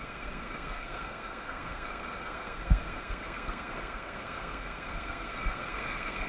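Steady rush of river water as a raft runs choppy riffles, with a few low thumps, the loudest about two and a half seconds in.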